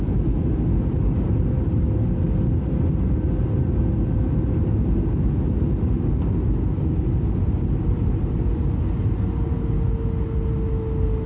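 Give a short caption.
Cabin noise of an Airbus A319 taxiing after landing: a loud low rumble from the engines and rolling wheels.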